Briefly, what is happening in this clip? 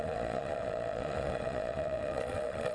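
A motorcycle cruising at steady speed, most likely a Yamaha Super Ténéré with its parallel-twin engine, over a constant rush of riding wind on a bike-mounted camera.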